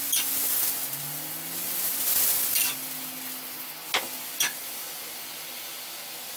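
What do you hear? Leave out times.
Spoon clicking and knocking against a mixing bowl while stirring pancake batter.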